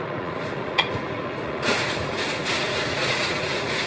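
Creamy mushroom sauce simmering in a frying pan on the stove: a steady hiss with a single click about half a second in, turning brighter and a little louder about one and a half seconds in.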